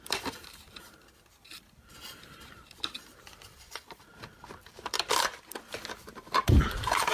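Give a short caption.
Plastic clicks and rattles from a cordless-tool battery pack and adapter being handled and fitted together.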